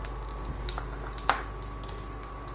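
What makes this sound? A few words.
frying spices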